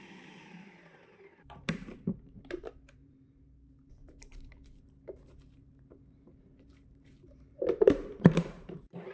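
A plastic food processor being opened and closed. A faint motor hum fades out about one and a half seconds in, then the lid clicks free, a spatula scrapes and taps around the chopped vegetables in the bowl, and near the end a cluster of loud plastic clunks sounds as the lid and feed chute are fitted back and locked onto the bowl.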